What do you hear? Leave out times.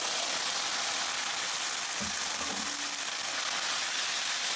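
Seasoned chicken pieces hitting hot caramelized brown sugar and oil in a stainless steel pan.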